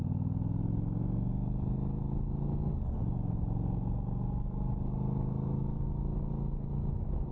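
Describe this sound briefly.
Motorcycle engine under way, heard from the saddle.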